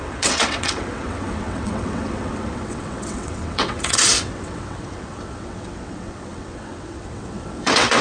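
Small metal objects clinking and clattering as they are handled, in three short bursts: about half a second in, around three and a half seconds in, and the loudest near the end.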